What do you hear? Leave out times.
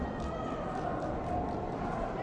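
Sports-hall ambience.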